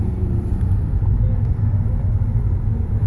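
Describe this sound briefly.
Car's engine and road noise heard from inside the cabin while driving, a steady low rumble.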